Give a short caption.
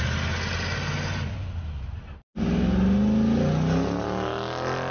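Car engines with loud exhaust.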